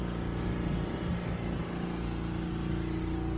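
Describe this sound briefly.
Small sailboat outboard motor running steadily, pushing the trimaran along under power.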